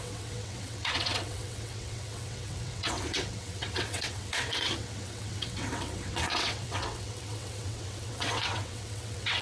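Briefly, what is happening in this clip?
Small plastic bottle cap clicking and clattering on a hard floor in irregular bursts as a kitten bats it about.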